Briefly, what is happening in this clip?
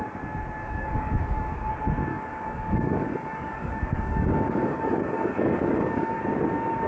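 Boeing 777F freighter's GE90 turbofan engines spooling up for takeoff.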